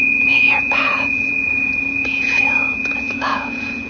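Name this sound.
tuning fork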